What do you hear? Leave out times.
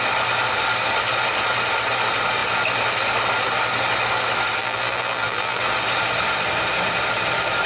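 Drill press running steadily while a small number 40 bit drills rivet holes through thin sheet steel, with a few faint clicks.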